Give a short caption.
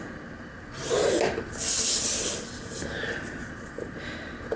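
A scoring stylus drawn along the groove of a paper-scoring board, creasing black cardstock.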